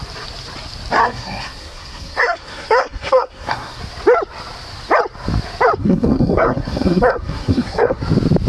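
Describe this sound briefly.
Dogs barking during rough-and-tumble play.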